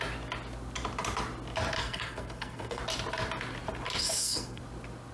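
Typing on a computer keyboard: irregular, quick keystroke clicks, with a short hiss a little past the middle.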